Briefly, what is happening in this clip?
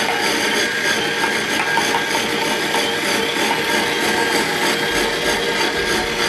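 Kraft KF-MG2703MGL electric meat grinder running steadily under load, its motor and gears grinding meat into mince through the plate. It is a noisy machine.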